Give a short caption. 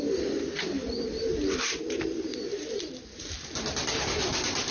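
Domestic pigeons cooing: several birds giving low, rolling, overlapping coos without a break. A few short bursts of noise cut across the cooing.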